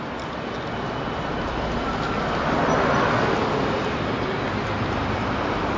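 A vehicle passing with a steady rushing noise that swells to its loudest about three seconds in, then eases off a little.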